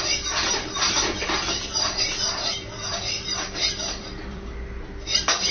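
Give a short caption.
Wire whisk beating cake batter in a steel pot, clinking and scraping against the metal sides in quick repeated strokes.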